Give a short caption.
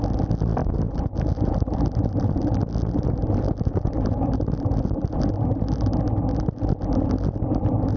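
Steady rush of wind and road noise on a bike-mounted action camera's microphone while riding at speed.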